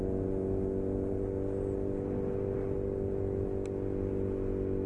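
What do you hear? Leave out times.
Kawasaki Z900's inline-four engine through a full-system Arrow exhaust, heard from on the bike while riding.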